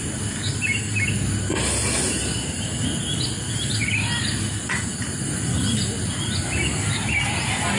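Outdoor hillside ambience: a steady low rumble of background noise with small birds chirping now and then, and two sharp clicks, the louder about two seconds in and the other about five seconds in.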